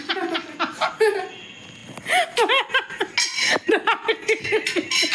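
A woman laughing in quick repeated bursts, starting about one and a half seconds in after a quieter moment, mixed with some talk.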